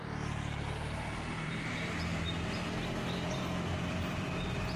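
A steady low engine hum with road noise. Short high bird chirps come in every second or so over it.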